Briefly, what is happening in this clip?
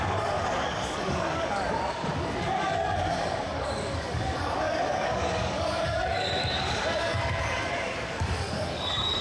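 Echoing gymnasium ambience: a murmur of many voices, basketballs bouncing on the hardwood floor, and a few short, high sneaker squeaks.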